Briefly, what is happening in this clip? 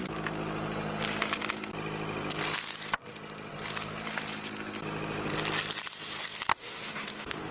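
A car's idling engine hums steadily while its tyre rolls slowly over food and plastic packaging, crushing it with crackling, crunching and squishing. The sound is several short clips joined.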